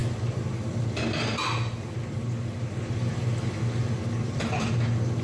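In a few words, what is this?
tableware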